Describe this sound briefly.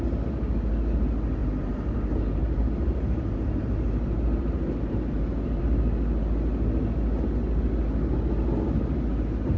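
Heavy diesel machine running steadily as it drives slowly along a sandy dirt track, heard from on board: a constant low engine rumble with no changes in pitch.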